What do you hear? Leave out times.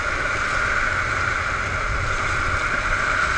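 Whitewater rushing steadily around an inflatable raft as it runs a rapid, with wind rumbling on the microphone.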